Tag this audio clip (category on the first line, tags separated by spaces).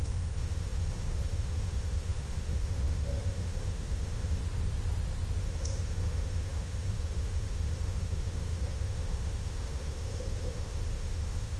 Soundscapes > Nature
raspberry-pi field-recording soundscape phenological-recording artistic-intervention weather-data Dendrophone modified-soundscape sound-installation natural-soundscape nature data-to-sound alice-holt-forest